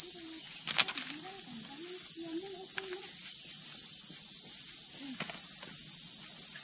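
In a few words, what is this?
insect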